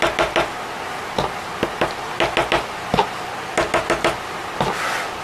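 The tip of a pen-like tool tapping dots of ink onto paper laid on a cutting mat. The taps come in quick bursts of several, with short pauses between.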